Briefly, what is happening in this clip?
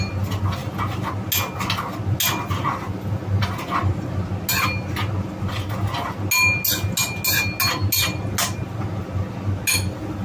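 Metal spoon clinking against a small ceramic bowl as a vinegar sauce is stirred: scattered ringing clinks.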